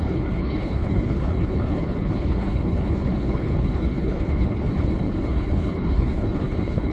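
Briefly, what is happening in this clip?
Cabin noise of a Boeing 767-300ER taxiing: its General Electric CF6 turbofans humming steadily at low taxi power over the low rumble of the wheels rolling on the taxiway, with a few faint steady whines on top.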